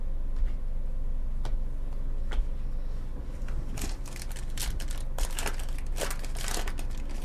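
Foil wrapper of a Bowman Chrome baseball card pack crinkling and tearing as the pack is ripped open by hand. A dense run of crackles comes from about halfway in to near the end, after a few faint ticks.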